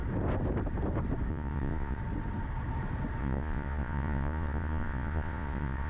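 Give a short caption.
Steady rush of wind on the microphone of a camera carried on a racing bicycle at speed, with a thin high tone running under it.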